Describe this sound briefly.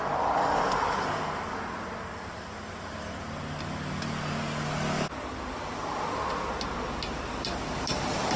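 A steady machine hum.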